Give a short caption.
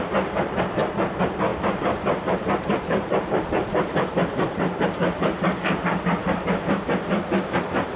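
Steam locomotive working hard under steam hauling a passenger train.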